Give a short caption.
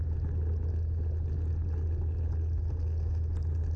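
Steady road noise from a vehicle driving through heavy rain: a loud, constant low rumble with the hiss of tyres on the wet road and faint scattered ticks of raindrops.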